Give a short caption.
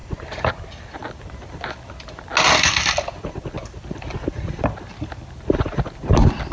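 A DirecTV satellite receiver being smashed with hard blows on a concrete floor, its plastic case cracking and breaking.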